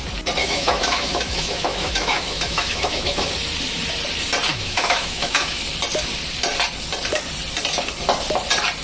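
Chilli paneer and vegetables sizzling in a hot steel kadhai as soy sauce goes in and a metal slotted spatula stirs them. The sizzle picks up about half a second in, with repeated scrapes and clinks of the spatula against the pan.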